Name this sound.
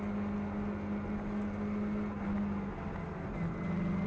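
car engine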